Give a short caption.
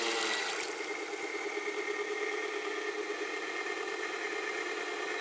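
Simulated engine sound of an Aquacraft Rescue 17 RC fire boat.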